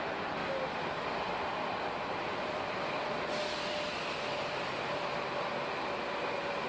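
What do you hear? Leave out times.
Tokyu 8500 series train from inside the car.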